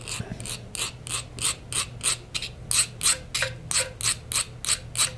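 Fine hand file rasping in light, even strokes across the face of a shotgun's metal trigger, about three strokes a second, squaring and smoothing an out-of-square, jagged edge to make the trigger crisper.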